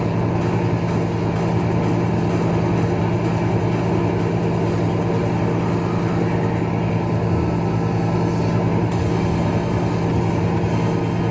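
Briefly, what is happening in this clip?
Moomba XLV wakesurf boat's inboard engine running steadily under way, a constant low hum over the rushing wash of the wake.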